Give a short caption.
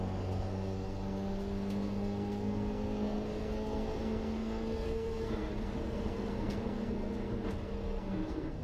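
Mk1 Ford Escort race car's engine heard from inside the stripped cabin under racing load, its pitch climbing and dropping several times with throttle and gear changes.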